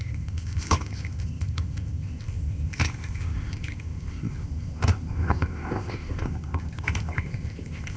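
Small splashes and sloshing of water as a fishing net is hauled and handled by hand in shallow water, with scattered short clicks over a steady low rumble.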